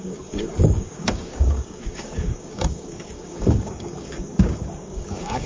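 River water slapping and knocking against an aluminum jon boat's hull in irregular low knocks about once a second, with a few faint clicks from a spinning reel being worked.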